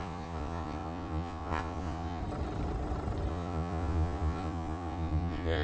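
Steady low outdoor background rumble with a faint continuous hum, and one sharp click about one and a half seconds in.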